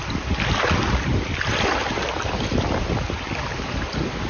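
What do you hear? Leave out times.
Small sea waves washing and splashing in the shallows.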